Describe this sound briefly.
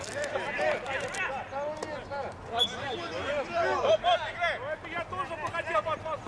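Indistinct, overlapping voices of footballers and touchline onlookers calling out and talking during play.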